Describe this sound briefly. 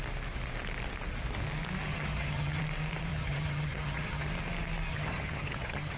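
Steady light rain pattering, with a faint low hum that comes and goes several times and a few dull thumps.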